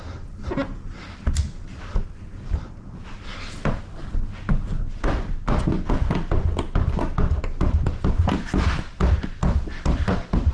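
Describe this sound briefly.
A hand squeegee working wet paint protection film on a truck's sheet-metal hood, pushing out excess slip solution.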